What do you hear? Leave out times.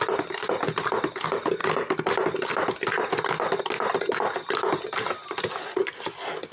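A metal spoon stirring a thick chocolate tapioca batter in a metal pot, with rapid, irregular knocks and scrapes against the pot's sides.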